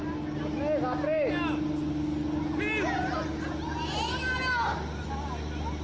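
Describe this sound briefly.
Voices calling out during a youth football match.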